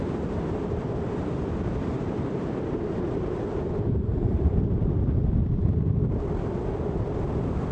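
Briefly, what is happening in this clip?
Wind rushing over the microphone and the roar of skateboard wheels on asphalt during a fast downhill run.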